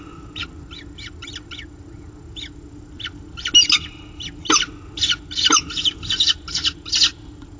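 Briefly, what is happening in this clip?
Peregrine falcon calls.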